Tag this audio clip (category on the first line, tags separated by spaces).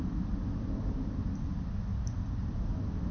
Soundscapes > Nature
soundscape meadow nature natural-soundscape alice-holt-forest raspberry-pi field-recording phenological-recording